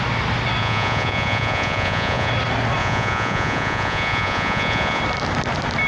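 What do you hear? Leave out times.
Steam locomotive running down the line, a steady rumble and hiss.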